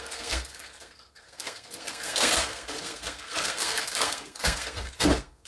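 Rustling and handling of cheese packaging in irregular bursts, with one sharp knock a little before the end.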